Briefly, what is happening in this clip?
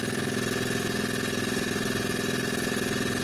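A small engine on the fishing boat running steadily at an unchanging idle, a constant drone with no revving.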